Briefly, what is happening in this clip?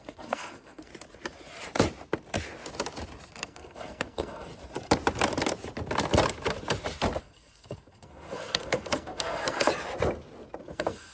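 Hands unboxing a toy: cardboard box flaps scraping and sliding, and a clear plastic display case crinkling and tapping as it is pulled out. Sharp clicks and thunks come throughout, with longer stretches of rubbing and rustling.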